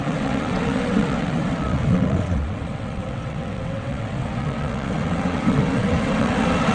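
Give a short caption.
2013 Range Rover's engine working as the SUV crawls through deep dirt ruts, its revs rising and falling.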